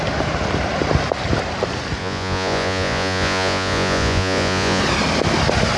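Heavy rain and running floodwater on a flooded street: a steady watery hiss. It grows a little louder in the second half as a truck drives through the deep water, pushing up a splashing wave.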